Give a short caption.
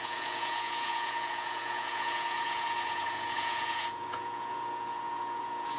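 Ryobi belt sander running with a steady motor whine while the bevel is ground into the edge of a 3/16-inch steel blank.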